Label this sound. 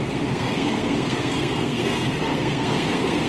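electric train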